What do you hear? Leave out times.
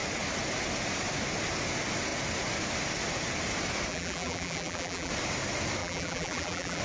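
Muddy floodwater rushing and churning through a river channel in full spate: a steady, loud rush of turbulent water that does not let up.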